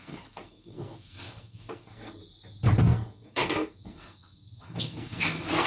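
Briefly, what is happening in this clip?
Handling knocks as a portable embroidery machine is brought in and set down on a wooden workbench.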